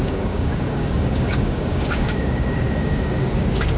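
Steady rumble and rush of air and engines on the flight deck of an Airbus A319 on final approach. A few short clicks come through it, and a faint steady high tone starts about halfway through.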